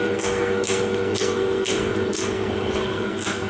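Close-miked chewing of a mouthful of sticky rice: short wet mouth clicks and smacks, about two a second, with one stronger click about half a second in.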